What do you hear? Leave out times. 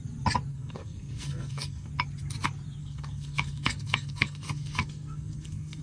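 A kitchen knife slicing through a small ingredient on a thick round wooden chopping board.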